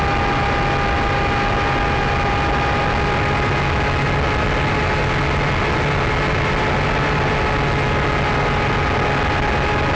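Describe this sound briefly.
Electric motor and propeller of a Parkzone Icon A5 model seaplane in flight, heard from its onboard camera: a steady whine over loud wind rush on the microphone.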